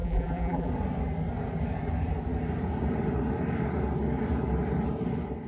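Steady low rumble of a metal animal incinerator running while it burns. The sound starts suddenly and stops near the end.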